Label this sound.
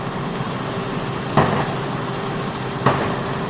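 fire engine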